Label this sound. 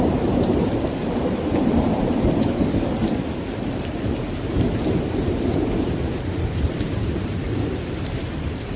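thunderstorm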